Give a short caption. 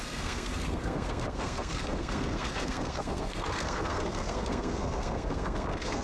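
Wind rumbling on the camera microphone, mixed with knocking and rattling from a mountain bike riding a dirt trail.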